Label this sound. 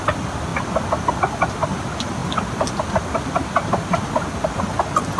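rooster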